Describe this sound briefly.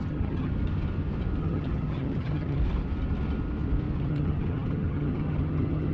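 Boeing 737 turbofan engines at takeoff thrust, heard inside the cabin during the takeoff roll.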